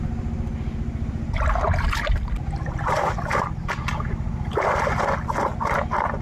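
Pond water sloshing and splashing in and around a plastic basin of fish that is being swished and rinsed, in three spells of irregular splashes over a steady low background.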